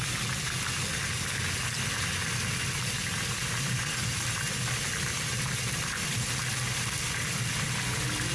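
Fish frying in deep oil in a large karahi over a big open burner flame: a steady low rumble of the fire with the hot oil sizzling above it, and a few faint scrapes of the ladle.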